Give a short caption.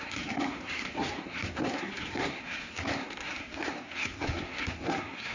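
A spoon stirring a bowl of bhel puri.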